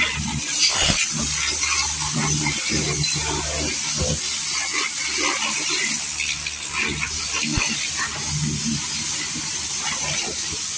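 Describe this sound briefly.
Steady hiss of a high-pressure water jet spraying a scooter during washing.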